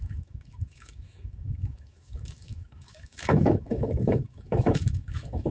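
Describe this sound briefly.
Water sloshing and splashing inside a small wooden outrigger boat's hull as fish and gear are handled, with a few knocks against the wood.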